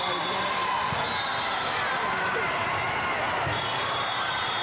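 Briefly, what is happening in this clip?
Steady din of a busy indoor volleyball tournament hall: many overlapping voices talking and calling, with volleyballs bouncing on the court floors now and then.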